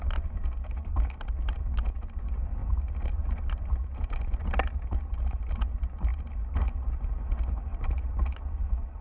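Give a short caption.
A mountain bike rolling over a rocky dirt and gravel trail, with a steady deep wind rumble on the camera's microphone and constant irregular knocks and rattles from the bike over stones.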